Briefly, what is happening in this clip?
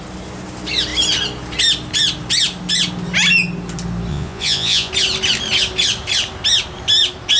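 Parrots squawking.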